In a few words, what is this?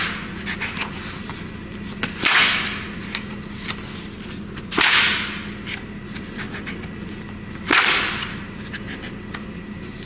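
magazine pages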